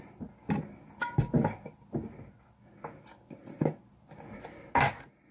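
A can of dip tobacco being handled and opened: a string of small taps, clicks and scrapes on its lid, with one sharper knock about four and a half seconds in.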